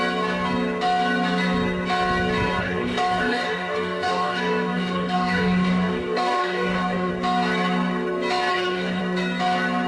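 Full peal of church tower bells: several swinging bells ringing together, their strikes overlapping in an irregular rhythm over a sustained low hum.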